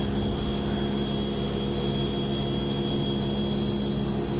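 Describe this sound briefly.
Steady, loud drone of workshop machinery: a low hum with a high whine on top, running without change.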